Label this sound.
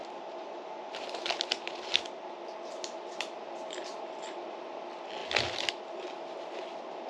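chip bag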